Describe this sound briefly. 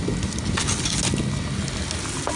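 Green beans frying in a pan over a wood fire, a steady sizzle throughout.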